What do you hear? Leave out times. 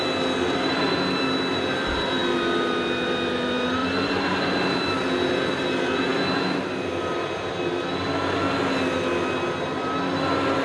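Kärcher Ranger upright vacuum cleaner (built by Sebo) running, its impeller motor giving a steady whine over a rushing airflow. The pitch dips and recovers slightly a few times.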